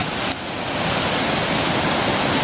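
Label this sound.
river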